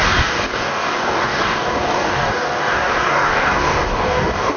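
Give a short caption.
Wind and road noise of a bicycle ride along a wet highway, a steady loud rush with a deep rumble buffeting the microphone.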